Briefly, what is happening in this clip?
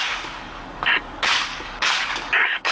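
Small-arms gunfire during a convoy ambush.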